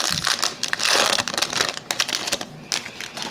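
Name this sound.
card pack wrapper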